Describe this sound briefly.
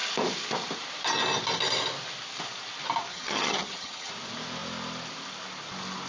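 Meat frying in a wide, shallow steel tantuni pan, a steady sizzle under sharp metallic knocks and scrapes of utensils and hands against the pan.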